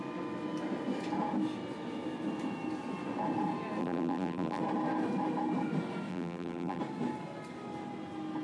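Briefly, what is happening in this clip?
Onboard running sound of a JR Kyushu 305 series electric train motor car, with its Toshiba VVVF inverter and permanent-magnet motors: a steady wheel-and-rail rumble with knocks from the track.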